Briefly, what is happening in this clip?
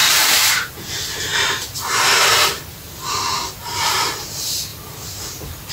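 A woman breathing hard with exertion while doing bicycle crunches: a series of short, noisy breaths in and out.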